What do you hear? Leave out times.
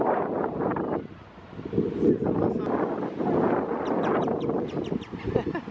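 Wind buffeting the microphone over the wash of surf.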